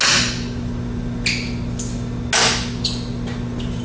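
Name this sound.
knock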